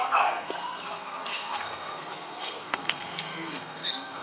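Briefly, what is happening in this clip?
Steady high insect trilling, with occasional faint bird chirps.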